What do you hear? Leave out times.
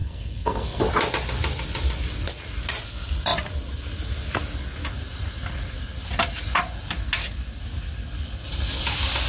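Pieces of boiled, marinated pig head sizzling on a wire grill over charcoal, with sharp clicks of metal tongs against the grill and the bowl as they are turned and basted.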